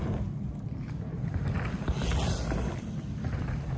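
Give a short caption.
Mountain bike rolling past on a dirt trail.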